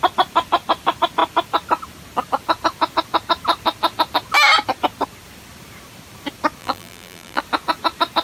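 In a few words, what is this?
rooster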